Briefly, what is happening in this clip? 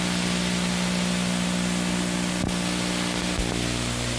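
Steady tape hiss with a constant electrical hum from an old home-video recording.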